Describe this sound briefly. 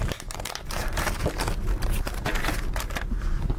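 Close-miked eating.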